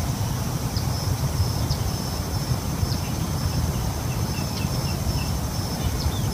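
Insects trilling steadily at a high pitch in marsh reeds, with a few faint short chirps scattered through, over a steady low rumble.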